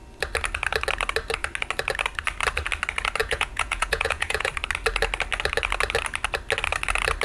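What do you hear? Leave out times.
Fast, continuous typing on an Alpine65 custom mechanical keyboard with lubed Neapolitan tactile switches in a brass plate and PBT keycaps.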